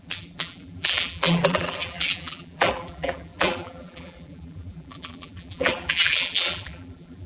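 Sharp metal clicks and clacks of a dry magazine-change drill with an all-steel 9mm 1911 pistol: magazines being released and seated and the pistol handled between them. Single clicks come every half second to a second at first, then a quick cluster of them near the end.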